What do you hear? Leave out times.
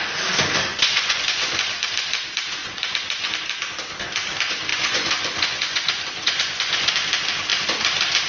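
Fast typing on a 1922 Remington No. 11 manual typewriter: a rapid, continuous clatter of typebars striking the platen.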